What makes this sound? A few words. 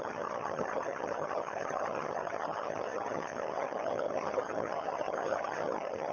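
background noise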